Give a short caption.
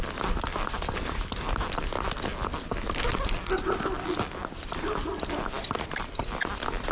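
A Missouri Fox Trotter's hooves beating on a paved road in a quick, steady run of clip-clops as the horse moves out.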